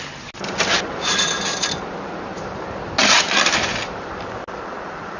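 Bursts of scraping and rushing as wet concrete mix is worked and tipped into the post hole. The loudest burst comes a little past halfway. A steady low hum runs underneath.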